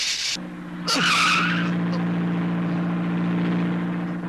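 A car engine takes up a steady low drone about half a second in, after a short hiss. A brief tyre squeal comes about a second in as the car pulls away.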